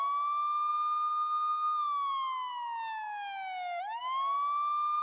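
A siren wailing: the pitch shoots up and holds high for about two seconds, slides slowly down over the next two, then sweeps quickly back up about three and a half seconds in and holds again.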